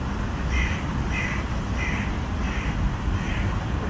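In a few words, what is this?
bird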